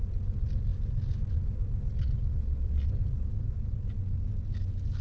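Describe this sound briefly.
Low steady rumble of a car engine idling, heard from inside the cabin, with faint crunches of crispy fried chicken being chewed.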